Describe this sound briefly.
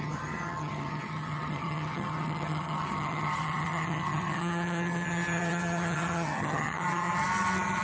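String trimmer's small engine running throughout, its pitch rising and falling with the throttle as it cuts along the walkway and driveway edges. A few short sharp taps stand out over it.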